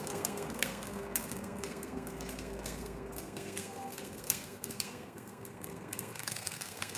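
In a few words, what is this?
fire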